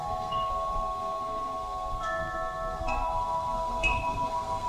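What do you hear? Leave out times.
Wind chimes ringing, many clear tones struck at irregular moments, each ringing on and overlapping the others, over a low rumble.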